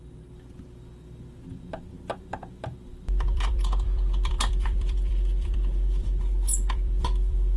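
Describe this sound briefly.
Small metal hardware (nuts, washers, screws, a potentiometer) clicking and clinking as it is handled and fitted by hand, with many short taps throughout.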